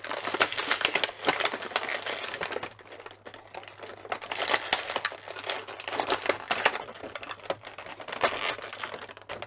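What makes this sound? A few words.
plastic packaging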